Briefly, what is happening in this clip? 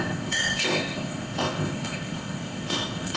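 Metal spoon and fork clinking and scraping against a ceramic plate while eating, in irregular sharp taps, over a steady low hum.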